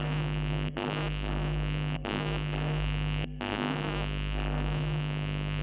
Sound effects > Objects / House appliances
LED Transformer Electromagnetic Field Recording
Electromagnetic field recording of an LED transformer Electromagnetic Field Capture: Electrovision Telephone Pickup Coil AR71814 Audio Recorder: Zoom H1essential
coil, electric, electrical, electromagnetic, field, field-recording, LED, magnetic, noise, transformer